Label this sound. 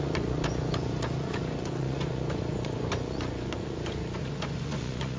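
vehicle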